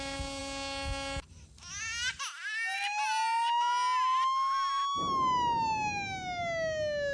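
A vehicle horn sounds one steady note for about a second. Then a wailing siren starts with a wavering sound, rises slowly in pitch for a couple of seconds, and falls slowly over a steady rushing noise.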